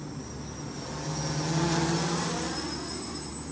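Baby Widow Maker quadcopter's 1400kv brushless motors and propellers buzzing as it flies past overhead. The sound swells to a peak about one and a half seconds in, then fades.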